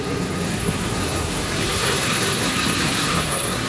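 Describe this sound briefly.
A vehicle's engine and road noise heard from inside the cabin, running steadily while driving slowly.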